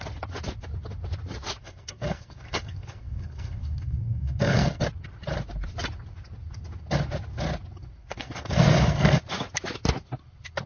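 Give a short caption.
Industrial sewing machine stitching a vinyl car seat cover back together in short, irregular runs, with the scrape and rustle of the bulky cover being pushed and turned across the machine table.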